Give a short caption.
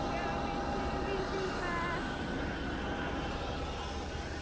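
Steady rushing noise of jet airliners on an airport apron.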